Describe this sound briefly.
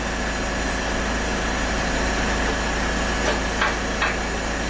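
Heavy diesel engine idling steadily, with a steady whine over the hum. A few short metallic knocks and clinks from chain lashings being handled break in.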